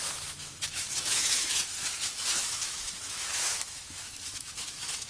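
Dry fallen oak leaves rustling and crunching as Malinois puppies scramble through them after a ball, in uneven crackling bursts.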